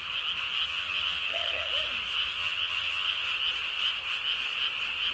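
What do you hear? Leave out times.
Frog chorus at night: a dense, unbroken high-pitched chorus of many frogs.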